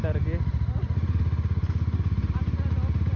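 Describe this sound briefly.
Mahindra Mojo's 295 cc single-cylinder engine and exhaust heard from the riding seat.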